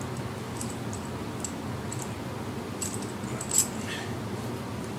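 Light clicks and rattles of a plastic one-handed bar clamp being fitted and tightened on a guitar neck, a handful of separate ticks with one sharper click nearly four seconds in, over a steady low hum.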